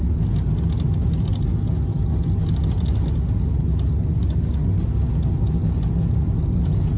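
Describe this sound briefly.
Steady low rumble inside the cabin of an Airbus A350-900 as the jet moves on the ground, the sound of its Rolls-Royce Trent XWB engines and airframe heard from a window seat over the wing.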